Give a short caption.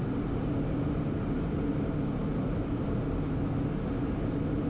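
Steady cockpit noise of a Hawker 800XP business jet in flight: rushing air and the drone of its engines, with a low steady hum underneath.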